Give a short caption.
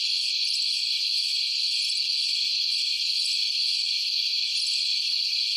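Steady, high-pitched chorus of insects, with an even pulsing in its highest notes.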